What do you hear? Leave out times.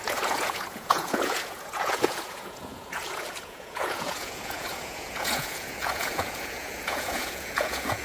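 A person wading through a shallow river, legs splashing through the water in irregular strokes over the steady rush of the flowing stream.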